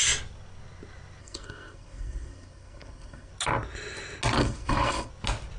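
A few sharp clicks and knocks in an otherwise quiet pause: four or five of them over about two seconds, starting about three and a half seconds in.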